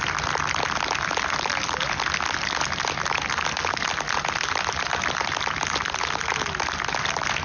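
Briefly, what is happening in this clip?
Audience applauding: a dense, steady patter of many hands clapping, over a low steady hum.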